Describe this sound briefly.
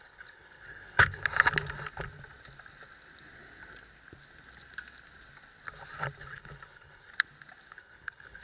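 Underwater ambience picked up by a dive camera.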